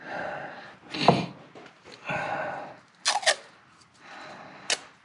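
Tape pulled off a roll with a rasping sound and torn off, with sharp snaps and small clicks from handling it.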